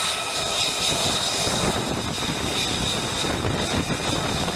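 Single jet engine of an F-35C running on the flight deck: a steady rush with a high, thin whine.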